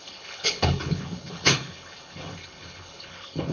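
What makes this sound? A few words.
tap water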